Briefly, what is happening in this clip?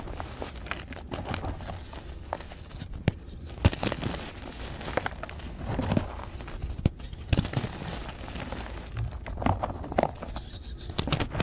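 Hands crushing and squeezing dried gym chalk paste: a continuous dry crunching and crumbling, dotted with many small sharp crackles and snaps as the lumps break apart.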